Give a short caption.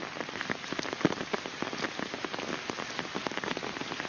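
Steady rain falling on surfaces: an even hiss with many small drop impacts ticking through it.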